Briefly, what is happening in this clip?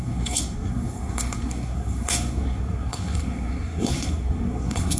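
Metal-tapped dress shoes of two Tomb of the Unknowns guards clicking on the stone plaza as they step, turn and halt.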